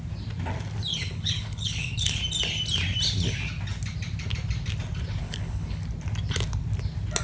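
A cat chewing soft bread, heard as scattered small clicking chews. For a couple of seconds near the start a bird chirps a quick run of falling notes, over a steady low background hum.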